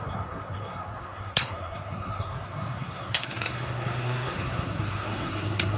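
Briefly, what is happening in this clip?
A motor vehicle engine idling with a steady low hum that swells and eases. Two sharp clicks stand out.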